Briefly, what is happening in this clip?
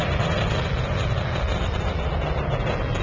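Steady, loud jet noise from a Blue Angels F/A-18 Hornet flying over, with low wind rumble on the camcorder microphone.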